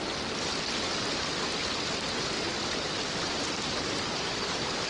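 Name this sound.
stream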